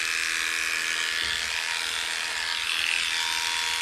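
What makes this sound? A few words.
dog clipper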